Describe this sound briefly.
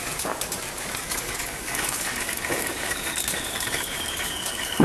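Panda Cuckoo Cuckoo firework fountain burning, its spray of sparks giving a steady crackling hiss like rain.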